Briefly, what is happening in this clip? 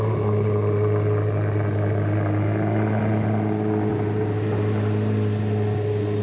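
C8 Corvette Z06's flat-plane-crank V8 idling steadily through its custom exhaust.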